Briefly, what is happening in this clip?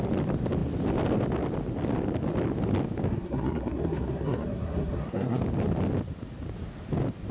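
Strong, gusty wind buffeting the microphone.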